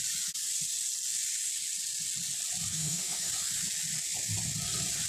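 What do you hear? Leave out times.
Mashed Bombay duck fish and potatoes sizzling steadily in hot oil in a non-stick kadai over a high gas flame. A spatula stirs and scrapes the mixture in several spells.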